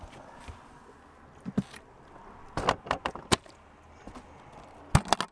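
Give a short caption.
Knocks and clacks from a hard plastic fish cooler being opened and shut, its lid and latches striking.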